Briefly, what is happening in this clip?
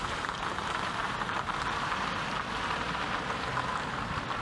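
Steady rain: an even hiss dotted with fine crackling drops.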